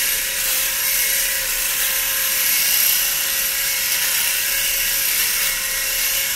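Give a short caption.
Electric shaver running steadily with a high-pitched whine, worked over the chin and neck in touch-up passes to catch the last prickly spots.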